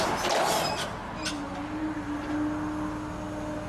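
Excavator-mounted hydraulic scrap shear working a steel guardrail: two loud bursts of metal grinding in the first second, then a steady low hum from the excavator's engine and hydraulics as the jaws hold.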